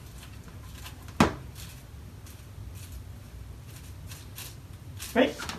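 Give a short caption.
Handling sounds from gluing fabric flowers onto a collar with a hot glue gun.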